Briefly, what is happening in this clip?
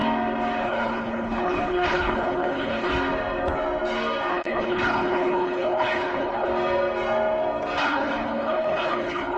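Large bronze church bells ringing loudly, heard close up in the bell tower. They are struck again and again, and their tones ring on and overlap into a dense peal.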